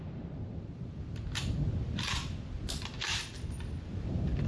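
About six short, sharp cracks and clicks at irregular spacing, between about one and a half and four and a half seconds in, over a steady low rumble: shooting-range sounds, much quieter than a close .308 shot.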